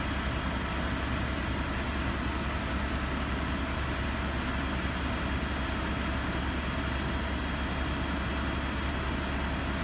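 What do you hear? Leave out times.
Helicopter in flight, heard from inside the cabin: a steady, loud drone of rotor and engine that does not change.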